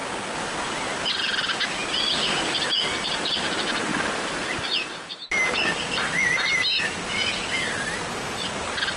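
Blue tit calls: a run of high, thin chirps and short trills, cutting out abruptly for a moment about five seconds in.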